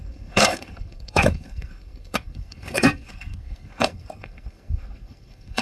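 Steel shovel blade striking and scraping into hard, dry, stony soil while digging a hole, about six strikes roughly a second apart, some trailing off in a short gritty scrape.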